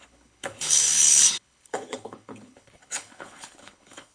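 A tear strip is peeled off a cardboard product box in one rip lasting about a second. The box is then handled, scraping and tapping against a wooden tabletop.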